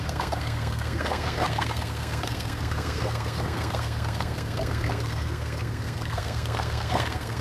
Schiemond, Rotterdam, Nederland - Lloydkade.
The sound of small waves against the dock.
Binaural recording.